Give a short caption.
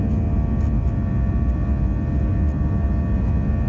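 Boeing 737-800's CFM56-7B jet engines spooling up to takeoff thrust.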